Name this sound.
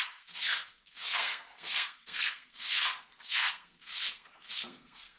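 broom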